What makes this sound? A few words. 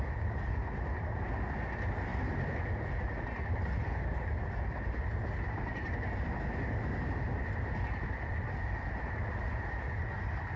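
passenger train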